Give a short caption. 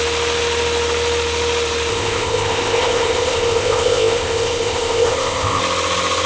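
Avid light aircraft's engine and propeller running at low power while taxiing.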